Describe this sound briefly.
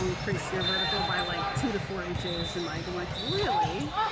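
Echoing gym sound of a volleyball match: sneakers squeaking on the hardwood court, balls thudding and bouncing, and players and spectators calling out indistinctly.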